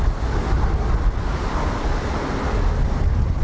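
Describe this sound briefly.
Wind buffeting the microphone over the distant, steady drone of several light propeller planes' piston engines.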